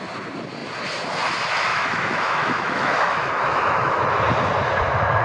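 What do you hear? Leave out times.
Jet engines of an easyJet Airbus A319 rolling out along the runway just after touchdown.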